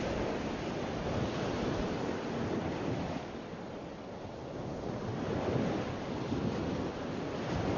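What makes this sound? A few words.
waves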